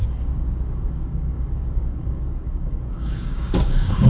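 Low, steady road and engine rumble inside a moving car. Near the end a rising rush of noise builds into a loud crash as cars collide ahead.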